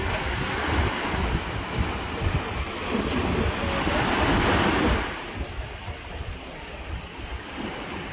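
Small waves breaking and washing up a sandy beach, with wind buffeting the microphone. The surf swells to its loudest about three and a half to four and a half seconds in, then falls away.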